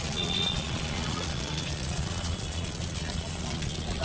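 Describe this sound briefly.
Heavy rain falling steadily on a street and pavement, an even hiss with no breaks.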